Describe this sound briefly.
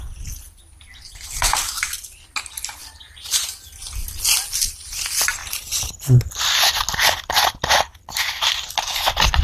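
Handling sounds: dry leaves and plastic crackling and rustling in short bursts with sharp clicks, ending with a plastic bottle's screw cap being twisted open.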